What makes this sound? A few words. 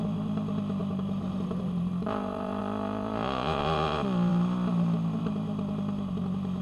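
motorcycle engine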